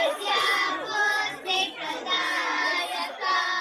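A group of children singing a Ganesh devotional hymn together in short phrases with brief breaks between them.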